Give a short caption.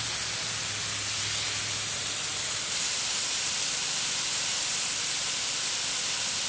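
Backyard snowmaking gun spraying from its nozzle.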